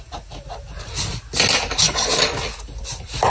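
Pencil scratching over paper for about a second and a half, then a single sharp tap.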